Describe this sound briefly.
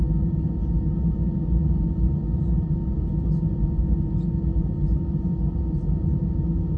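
Steady cabin rumble inside an Airbus A320, its engines running with a constant hum over the rumble.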